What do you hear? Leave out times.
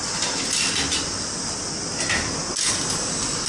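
Scattered light clicks and taps of small objects being handled.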